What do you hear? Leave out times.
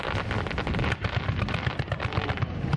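Fireworks display.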